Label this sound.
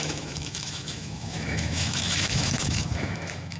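dry leaves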